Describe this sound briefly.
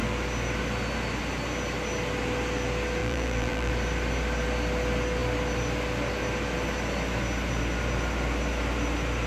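Steady low rumble with a constant mid-pitched hum running through it, swelling slightly and easing again without any sharp event.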